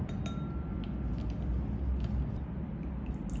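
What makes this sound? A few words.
pouring liquid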